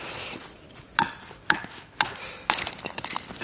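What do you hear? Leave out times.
Firewood being chopped.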